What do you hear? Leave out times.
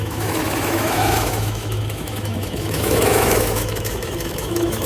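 Longarm quilting machine running and stitching.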